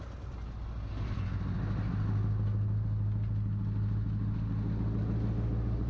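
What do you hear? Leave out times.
Scania R500 V8 diesel engine heard through an open, straight-piped exhaust, running loudly and steadily.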